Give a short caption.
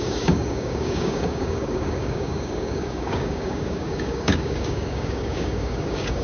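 Stainless barista tools and cups clinking and knocking on a steel counter: a few separate sharp knocks over a steady low rumble.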